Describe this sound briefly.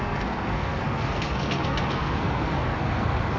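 Steady outdoor background rumble.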